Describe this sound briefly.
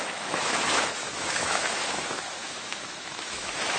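A Kazumi New Trion tent's fly sheet rustling and flapping as it is thrown over the tent and caught by a headwind.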